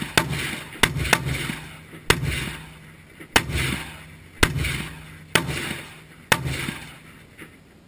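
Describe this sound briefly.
Semi-automatic rifle fire from several AR-15-style carbines shooting at once.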